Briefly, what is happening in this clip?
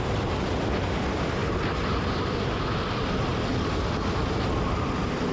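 Racing kart at speed: heavy wind buffeting on the microphone over the kart's engine, whose pitch rises and falls now and then.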